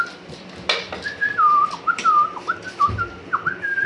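Person whistling a run of short high notes to call a dog, each note held briefly and hooking down at its end. A dull thump about three seconds in.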